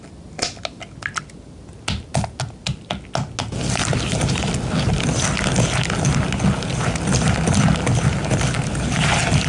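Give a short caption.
Silicone-coated whisk beating butter and sugar in a glass bowl: fast, continuous scraping and clicking of the wires against the glass.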